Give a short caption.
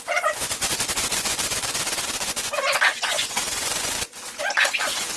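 Rust being scrubbed off a wet cast iron table saw extension wing from an old Craftsman saw, in a bath of water and baking soda.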